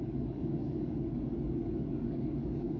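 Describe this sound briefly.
Steady cabin noise inside a Boeing 737-800 in flight: the low rumble of its CFM56-7B jet engines and the airflow over the fuselage.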